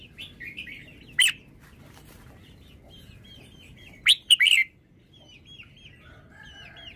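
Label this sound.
bulbul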